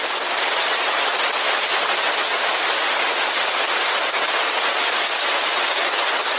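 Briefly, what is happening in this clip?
A steady, even hiss like rain falling on a surface, with no distinct drops or tones standing out.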